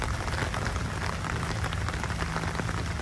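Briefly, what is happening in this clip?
Steady rain falling on a wet, flooded street, with many individual drops striking close by.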